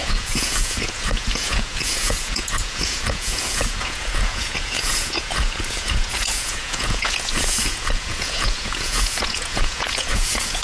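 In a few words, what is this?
clicks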